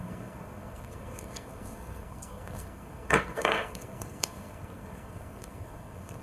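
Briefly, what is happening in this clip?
Lego bricks clicking as they are handled and pressed together by hand: scattered sharp plastic clicks, some in quick runs of three or four, with quiet gaps between.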